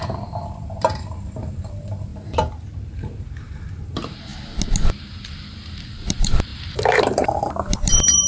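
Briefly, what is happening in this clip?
Kitchen handling sounds: scattered clicks and a few sharp knocks.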